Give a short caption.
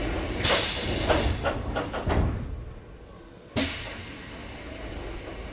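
Pneumatic doors of a Hokuso 7300-series commuter car closing.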